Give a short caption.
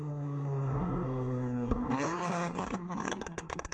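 Tuned BMW M4's twin-turbo straight-six with aftermarket downpipes and filters, heard at the exhaust tips.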